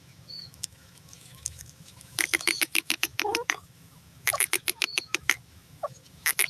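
Female grey francolin calling in three bursts of rapid, clipped notes, about eight a second, each burst lasting about a second.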